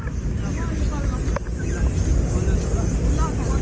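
Chatter of people strolling along a walkway, in scattered fragments rather than clear talk, over a steady low rumble.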